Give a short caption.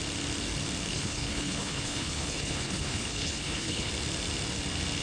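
Brass aeolipile (Hero's steam engine) spinning on its steam jets at roughly 1,500 to 2,000 RPM. It makes a very quiet, steady hiss with a faint steady tone running through it.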